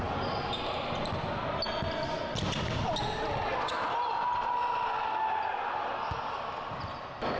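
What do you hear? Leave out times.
Basketballs bouncing on a hardwood gym floor, with scattered knocks amid background voices.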